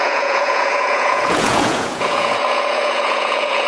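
Small electric motor and plastic gears whirring with a steady grinding rasp, as from the toy crane's winch hoisting its load. A brief rougher stretch breaks in about one and a half seconds in and stops about a second later.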